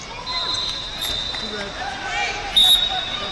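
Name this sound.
whistle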